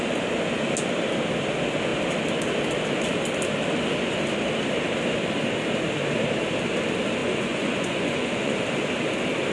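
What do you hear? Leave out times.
Heavy downpour falling steadily, a dense even hiss, with a few faint ticks.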